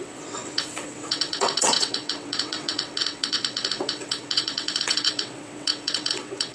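CDV-700 Geiger counter clicking irregularly, several clicks a second, as its probe, beta shield closed, picks up a radioactive check source. There is a single knock from the probe being handled just before two seconds in.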